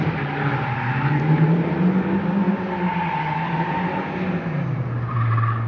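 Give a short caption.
A drifting car's engine revs up and down while its tyres squeal and skid.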